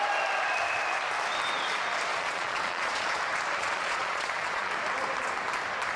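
Applause: many hands clapping steadily, greeting a goal just scored.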